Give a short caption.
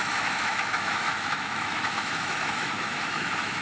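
Sugarcane harvester at work, chopping cane and blowing it into a truck running alongside: the loud, steady mechanical noise of the harvester and truck engines.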